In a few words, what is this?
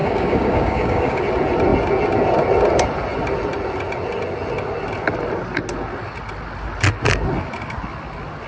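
horn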